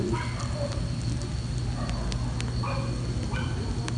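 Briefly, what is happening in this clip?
Tuna grilling over a charcoal fire, with scattered sharp crackles and pops over a steady hum. Many short calls carry in the background throughout.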